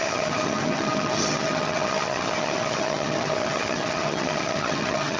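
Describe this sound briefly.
Pesa Elf electric multiple unit moving past, a steady whine over the rumble of its running.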